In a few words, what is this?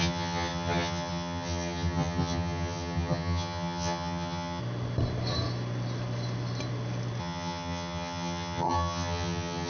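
stirring pot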